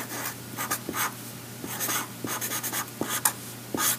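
Felt-tip marker writing on paper: a string of short, faint strokes as figures and letters are written.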